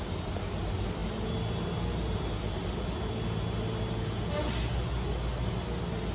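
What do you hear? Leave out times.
Inside a moving city bus: the steady low rumble of the bus's engine and road noise, with a faint whine that wavers up and down in pitch.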